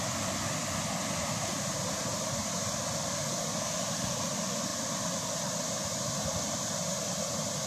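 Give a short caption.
Shallow stream cascading over rocks.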